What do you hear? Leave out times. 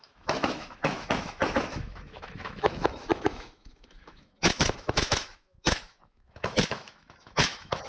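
Pistol-caliber carbine firing a long string of rapid shots, mostly in quick pairs with short pauses between them.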